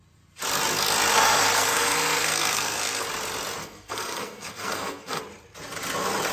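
A cordless drill running under load, boring with a long bit: it starts about half a second in, runs steadily for about three seconds, then goes in several shorter bursts.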